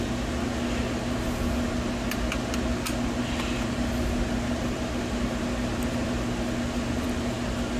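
Steady whir of computer cooling fans with a low hum. A few faint ticks of a screwdriver on small screws come between about two and a half and three seconds in.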